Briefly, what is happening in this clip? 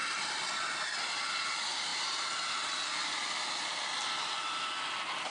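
Traxxas Slash radio-controlled truck's electric motor whining at speed as it drives and slides across ice, slowly fading as it moves away.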